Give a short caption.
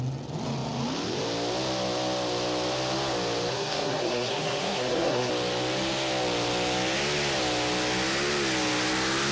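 Mini rod pulling tractor's engine at full throttle under load.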